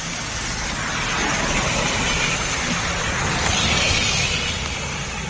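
A car driving past close by on a wet road: tyre hiss and engine noise swell to a peak about three and a half seconds in, then fade.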